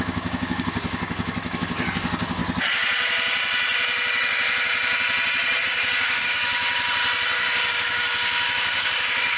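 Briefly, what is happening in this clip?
A 2011 Honda Rancher ATV's single-cylinder engine idles.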